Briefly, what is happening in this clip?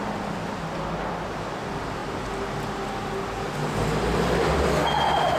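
A Ford 1.0 EcoBoost turbocharged three-cylinder engine, fitted with an aftermarket induction kit, pulling away and revving in an underground car park. Its note rises and falls several times and echoes off the concrete.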